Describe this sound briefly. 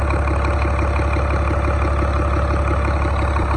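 2000 Caterpillar 3126 7.2-litre turbocharged inline-six diesel, a used engine assembly run out of the truck on a crate, idling steadily.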